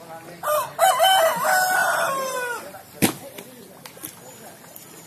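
A rooster crowing once, one long call that drops away at the end, followed a moment later by a single sharp click.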